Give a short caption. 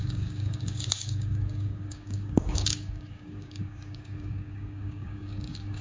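A child biting and crunching crispy fried crackers.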